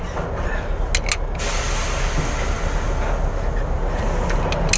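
Large pipe wrench turning a loosened differential pinion nut, giving a few sharp metal clicks about a second in and again near the end as the wrench is worked and reset on the nut, over a steady low rumble.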